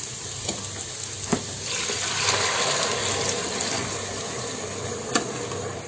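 Water poured from a plastic bowl into a multicooker pot of hot frying rice, a rushing pour from about one and a half seconds in to about five seconds in, over the rice's steady sizzle. A few sharp clicks come from the plastic spatula against the pot.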